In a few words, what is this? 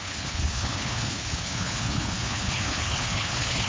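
waterfall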